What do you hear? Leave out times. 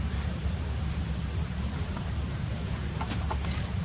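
Steady, high-pitched chorus of insects trilling without a break, over a low rumble.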